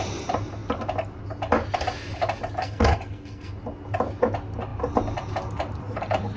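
Small irregular clicks and taps of a screwdriver and hands working on the radar scanner's plastic antenna drive gear, with two sharper knocks about one and a half and two and a half seconds in.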